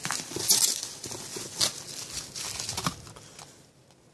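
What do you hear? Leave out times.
Plastic bubble wrap crinkling and crackling as wrapped items are handled and pulled out of a cardboard box.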